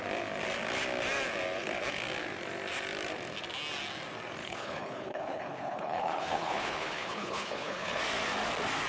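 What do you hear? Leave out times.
Several racing ATV engines revving up and down as the quads run a dirt track, their pitch rising and falling.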